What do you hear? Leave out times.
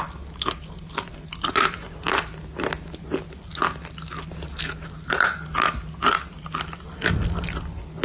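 Close-up crunching and chewing of a piece of chalk in the mouth.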